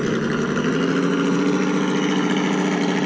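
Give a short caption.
Simulated engine sound from an ESS Dual sound module on an Axial Wraith RC rock crawler, played through the truck's small speaker.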